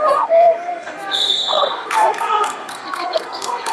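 Men shouting over the murmur of a large wrestling hall, with one short, high whistle blast about one and a half seconds in.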